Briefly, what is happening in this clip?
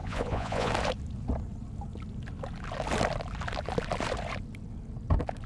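Muddy water sloshing and trickling in a plastic tub as soaked sand-cement clumps are squeezed and crumbled by hand, in irregular splashy bursts.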